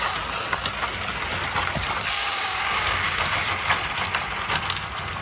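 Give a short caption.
Brick-built toy freight train running on plastic track over a wooden floor, its wheels clattering and clicking steadily over the rails and joints. The sound swells several times as the train comes close and fades as it moves off.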